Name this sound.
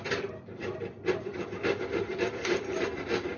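hand tool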